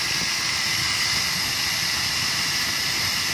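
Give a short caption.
NRT-PRO 450HD corded electric drill running unloaded at full speed: a steady, high whine from the motor and gearing.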